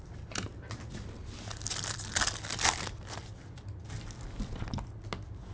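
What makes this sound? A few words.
card pack wrapper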